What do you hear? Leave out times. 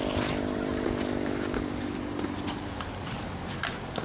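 Outdoor ambience with wind rumbling on the microphone.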